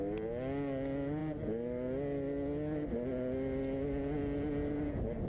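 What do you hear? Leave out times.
Dirt bike engine heard from the rider's helmet, revving up repeatedly through the gears in rising sweeps, each falling back at a gear change, with stretches held at steadier speed between.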